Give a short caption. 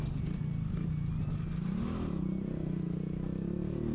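Motorcycle engine running as the bike is ridden.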